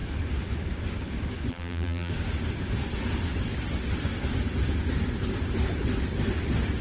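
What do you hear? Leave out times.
Freight train of open gondola wagons passing at a steady speed: a continuous low rumble of wagon wheels running on the rails.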